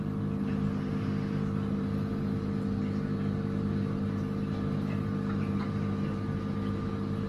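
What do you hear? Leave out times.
Steady low hum of a reef aquarium's pumps, with water trickling and bubbling over it.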